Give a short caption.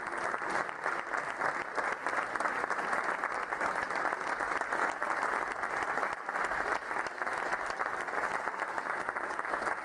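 Audience applauding, dense and steady, for the performers' bows at a curtain call.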